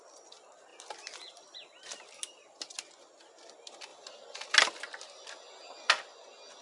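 Pieces of cut wood knocking together as they are stacked: scattered light clicks, then two loud sharp knocks a little over a second apart near the end.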